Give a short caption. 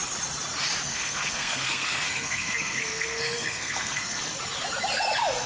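Birdsong ambience.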